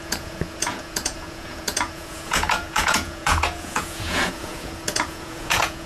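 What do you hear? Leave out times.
Computer keyboard keystrokes, faint and irregular, a few clicks at a time, over a faint steady hum.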